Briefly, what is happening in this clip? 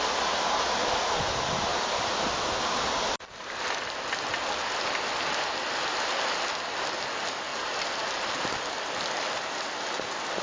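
Heavy wind-driven rain pouring down in a steady hiss, with scattered sharp ticks of drops.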